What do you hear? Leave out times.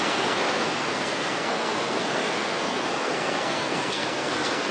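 Steady rush of a rocky river's white-water rapids.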